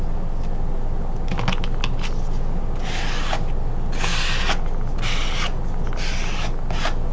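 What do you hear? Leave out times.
Hands handling craft materials on a work table: a few light clicks.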